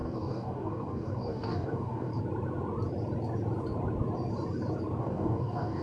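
Spoon stirring a stiff flour-and-ghee dough mixture in a stainless steel bowl, with repeated scraping strokes about once a second over a steady low hum.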